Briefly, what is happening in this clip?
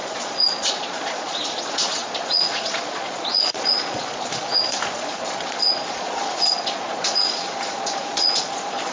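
Female Daurian redstart calling.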